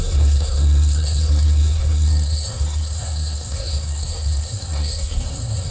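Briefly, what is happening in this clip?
Insects chirping.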